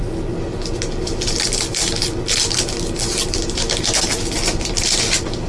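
Trading-card pack wrapper crinkling and tearing open in several short rustling bursts as a pack of cards is unwrapped and handled, over a steady low hum.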